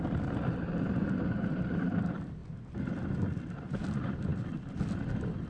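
A dog sled gliding over snow: the runners keep up a steady scraping rush while wind buffets the microphone, with a short lull about two and a half seconds in.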